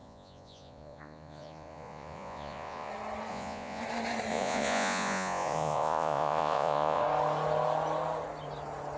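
A motor vehicle passing on the road. Its engine note climbs as it approaches, drops sharply as it goes by about five and a half seconds in, then fades away. Small birds chirp faintly throughout.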